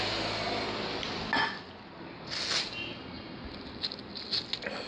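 Tableware sounds at a meal: a cup set down on the table with one sharp clink about one and a half seconds in, then a softer knock and a few light clicks of handling food.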